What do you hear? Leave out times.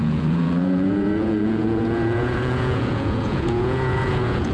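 Wingless sprintcar's V8 engine racing flat out, heard from onboard the car.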